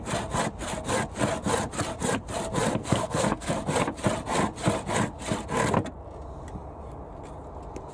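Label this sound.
hand saw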